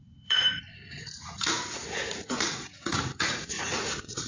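A sharp metallic clink with a brief ring about half a second in, then a hand kneading dough in a stainless steel plate, the dough squashing and scraping against the metal in repeated strokes.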